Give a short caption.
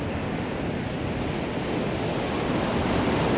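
Ocean surf.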